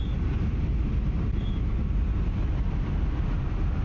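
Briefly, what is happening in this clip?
Car cabin noise at steady highway speed: a constant engine drone over tyre and wind rumble.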